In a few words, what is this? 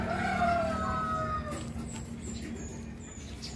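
chicken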